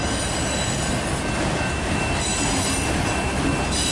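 Freight train of auto rack cars rolling past, with a steady rumble of steel wheels on rail. A high-pitched metallic squeal from the wheels comes and goes three times.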